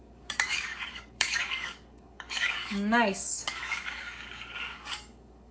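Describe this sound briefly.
A metal spoon scraping thick honey out of a stainless steel measuring cup and stirring it into a glass jar of elderberry syrup, clinking against metal and glass.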